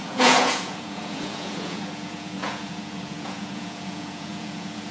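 Large MDF door panel set down on a workbench: a brief loud scuffing thump about half a second in. A steady low hum runs underneath, with a couple of light knocks later.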